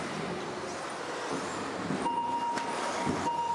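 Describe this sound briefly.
Several radio-controlled racing cars running laps on a carpet track, their motors whining up and down as they accelerate and brake.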